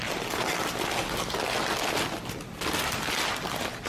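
Paper sandwich wrapper crinkling and rustling as a sub is handled and unwrapped, loudest about three seconds in.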